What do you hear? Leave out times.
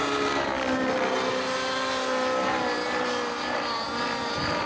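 Align T-Rex 700 radio-controlled helicopter in flight: the whine of its rotors and drive, a stack of tones that keeps sliding up and down in pitch as it manoeuvres and passes.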